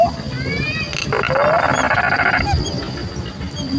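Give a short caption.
Yellow-vented bulbul nestlings begging.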